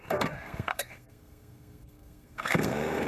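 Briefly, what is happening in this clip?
Clicks and knocks of the Dereal 6220F 62cc two-stroke chainsaw being handled and readied.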